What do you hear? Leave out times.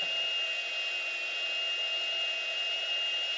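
Milwaukee M18 FPT114 cordless pipe threader running steadily under load, its die head cutting threads into a steel pipe. It makes a continuous high-pitched whine.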